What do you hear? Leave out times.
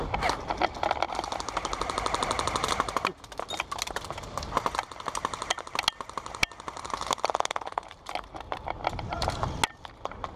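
AK-style airsoft rifle firing long full-auto bursts: a fast rattle of shots, broken by brief pauses, with more bursts and scattered shots after.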